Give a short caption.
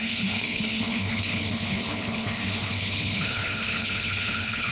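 Beef cubes sizzling in hot cooking oil and sesame oil in a pot.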